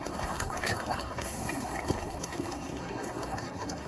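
Chicken stew with potatoes and carrots simmering in a pot, a steady wet bubbling, while a wooden spatula scoops pieces out and knocks lightly against the pot a few times.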